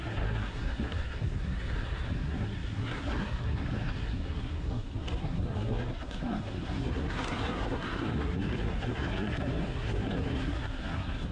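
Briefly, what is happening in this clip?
Wind buffeting the microphone over the rumble of a mountain bike's tyres and suspension on a rough downhill trail.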